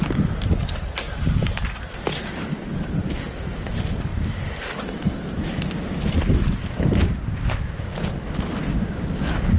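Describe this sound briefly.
Footsteps through snow and dry leaf litter, irregular steps, over wind rumbling on the microphone.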